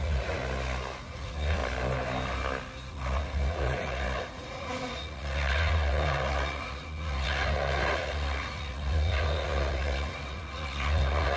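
Align T-Rex 650X radio-controlled helicopter in flight: a steady whine of its electric motor and rotors, made of several pitches at once, swelling louder and softer every few seconds as it manoeuvres.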